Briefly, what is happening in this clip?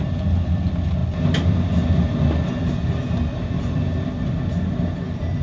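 Steady low rumble inside a cruise ship riding heavy storm seas, with a few faint clicks.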